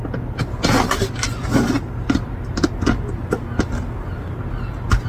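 Long-nose pliers working a bar out of a plastic tumble dryer door: scattered clicks, short scrapes and a few sharp knocks of metal on plastic.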